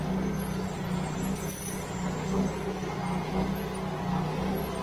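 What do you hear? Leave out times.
Chainsaw with a very long bar ripping lengthwise through a large sugar maple log, its engine running steadily at high revs under load.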